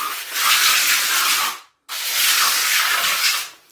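A hand trowel drawn over fresh concrete in two long scraping strokes, smoothing the surface; the second stroke begins about two seconds in.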